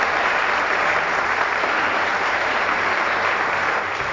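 An audience applauding steadily after a speech, easing off a little near the end.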